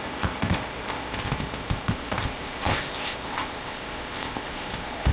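Typing on a computer keyboard: scattered, irregular keystrokes with short gaps between them.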